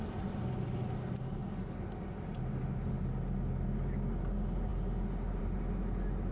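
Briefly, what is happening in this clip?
Car engine and tyre noise heard from inside the cabin while driving slowly, a steady low hum.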